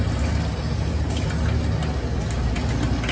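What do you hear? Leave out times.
A wooden ladle stirring a thick rice, dal and vegetable mix in an aluminium pot, with a few scrapes and soft clicks over a steady low rumble from the pot on the stove.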